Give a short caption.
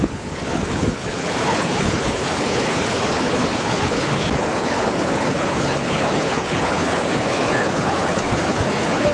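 Ocean surf breaking close by: a steady, even rush of waves and whitewater.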